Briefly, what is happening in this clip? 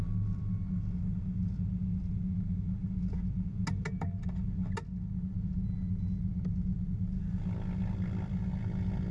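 The twin six-cylinder Lycoming piston engines of a Shrike Commander 500S idling on the ground, heard from inside the cockpit.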